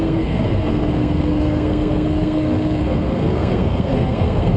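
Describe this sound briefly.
A vehicle engine lapping a racing circuit at speed, its pitch climbing under acceleration and dropping abruptly at each gear change, over a steady rush of wind and road noise.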